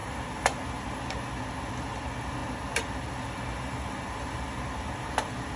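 Stir-frying vegetables being turned in a skillet with a plastic spoon that knocks sharply against the pan three times, a couple of seconds apart, over a steady hiss.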